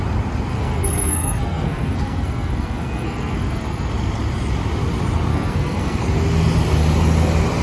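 City traffic: cars driving around a paved square, a steady low rumble, with one vehicle's engine growing louder about five and a half seconds in.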